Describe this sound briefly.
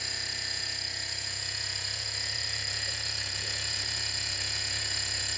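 Small model Stirling hot-air engine running steadily on its alcohol burner, its flywheel spinning and driving a little DC motor by a belt: a continuous high-pitched mechanical whine with a fast, even rattle.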